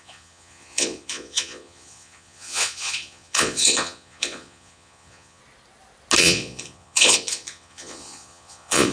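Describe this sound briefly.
Screwdriver tips clicking and scraping against the steel snap ring and housing of a John Deere 4440 tractor's PTO bearing quill held in a vise, as the stubborn ring is pried at. The clicks and knocks come irregularly.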